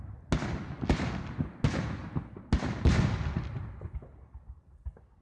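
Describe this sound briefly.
Fireworks display.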